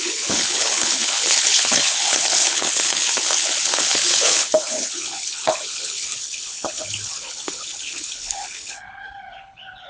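Sauce sizzling in a hot frying pan with chopped garlic, chillies and holy basil leaves, while a spatula clacks and scrapes against the pan as the mix is stirred. The sizzling is loudest early on and cuts off suddenly about nine and a half seconds in.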